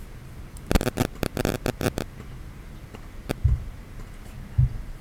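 A quick run of about ten faint clicks from a computer mouse, then two more single clicks, each with a dull knock, near the end.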